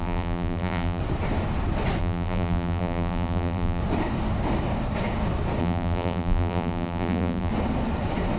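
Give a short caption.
Meitetsu Nagoya Main Line electric train running, heard from inside the carriage: a loud, steady rumble with repeated clicks of the wheels over the rails.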